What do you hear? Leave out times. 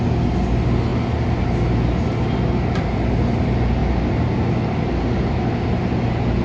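Inside an MTR Tung Chung Line A-Train electric multiple unit: a steady hum while it stands at the platform.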